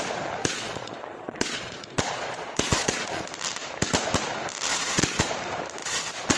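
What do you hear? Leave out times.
Fireworks launching and bursting one after another, with dozens of sharp bangs in quick succession over a dense hiss.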